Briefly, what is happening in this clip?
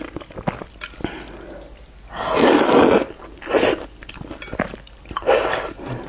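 Close-miked slurping of hot and sour sweet potato noodles, with several long, loud slurps that suck the noodles up. Between them comes a steady run of chewing, smacking and crunching.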